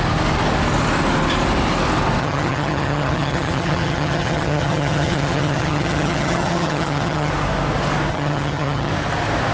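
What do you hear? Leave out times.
Road traffic: a vehicle passing.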